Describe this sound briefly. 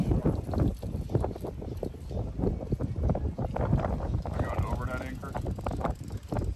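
Wind buffeting the microphone in uneven gusts, with indistinct voices in the background.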